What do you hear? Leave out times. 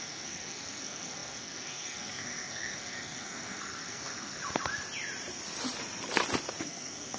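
Tropical rainforest ambience: a steady high insect drone with faint bird calls.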